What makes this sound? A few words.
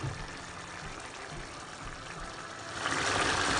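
simmering curry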